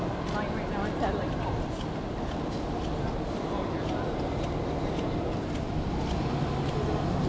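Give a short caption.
City street ambience: traffic running along the avenue and passers-by talking.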